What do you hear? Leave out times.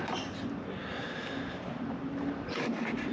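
Sharp metal clicks and clunks from a homemade steel tool-rest bracket being shifted and fitted on a metal lathe bed. They come in three short clusters.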